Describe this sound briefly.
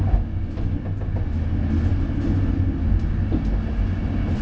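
Passenger train running at speed, heard from inside the coach: a steady low rumble of wheels on rails with scattered faint clicks.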